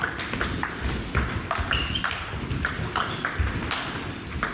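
Celluloid-type table tennis ball clicking sharply off rubber bats and the table in a fast rally, with several short high squeaks of shoes on the hall floor.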